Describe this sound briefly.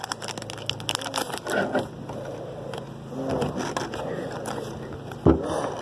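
Foil Pokémon trading-card booster pack crinkling while the cards are slid out of it and handled, a run of small irregular crackles and clicks. One sharp tap.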